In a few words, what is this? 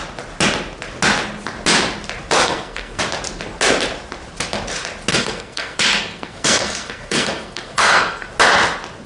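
skipping rope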